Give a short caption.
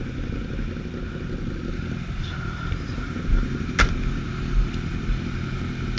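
Sport motorcycle engine idling steadily, with a few sharp clicks and knocks over it.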